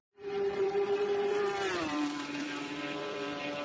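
Race car engine holding a steady high note, which drops quickly to a lower note about halfway through, as when a car passes, then holds and fades away.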